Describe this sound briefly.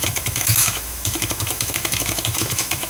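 Typing on a computer keyboard: irregular keystrokes in short runs with pauses between, a few keys struck harder than the rest.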